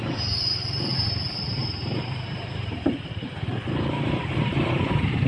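Motorcycle engine running as the bike rides over a wooden plank bridge, with a high steady whine for the first two seconds or so and a single knock about three seconds in.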